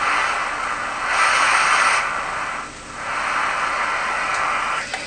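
Static hiss from a vintage tube TV's speaker with no programme sound coming through, brighter for a moment about one and a half seconds in and dipping briefly about three seconds in. The missing sound is the fault being traced: the audio output tube is not working.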